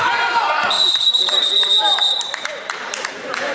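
Referee's whistle blown once, a steady high note lasting about a second and a half that starts just over half a second in, stopping the wrestling action. Spectators shout and sharp knocks of feet and bodies on the mat are heard around it.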